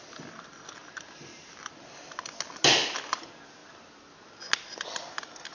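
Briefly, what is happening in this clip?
Plastic Lego bricks clicking and tapping as they are handled and pressed into place.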